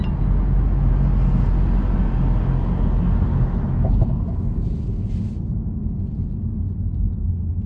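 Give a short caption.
A car driving steadily, with a continuous low rumble of engine and road noise.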